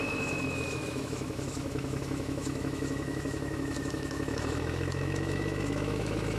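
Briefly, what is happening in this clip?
A motor engine running, its drone swelling and fading several times with rises and falls in pitch, under a few faint clicks.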